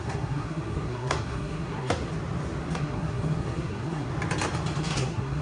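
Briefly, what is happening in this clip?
Steady low hum of a commercial conveyor pizza oven's blowers and kitchen ventilation.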